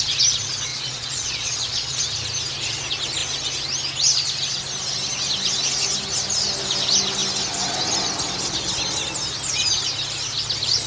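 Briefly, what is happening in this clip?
Several white-eyes (pleci, Zosterops) chirping and twittering without pause, their fast, high notes overlapping.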